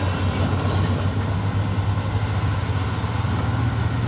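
Diesel engine of a Hyundai crawler excavator running steadily, a low even hum, as the machine works.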